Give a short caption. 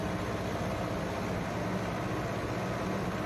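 Tractor diesel engine running steadily while pulling a tillage implement through corn stubble, heard from the seat just behind the exhaust stack.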